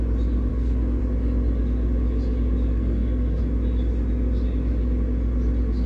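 A steady low hum with an even pitch that does not change, overlaid by faint, short high chirps every second or so.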